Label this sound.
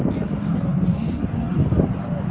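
race car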